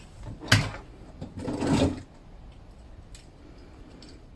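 Plastic action figures being handled on a tabletop: a sharp knock about half a second in, a short rustling clatter about one and a half seconds in, then faint handling.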